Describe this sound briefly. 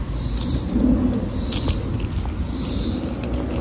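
Footsteps of sneakers on asphalt while walking.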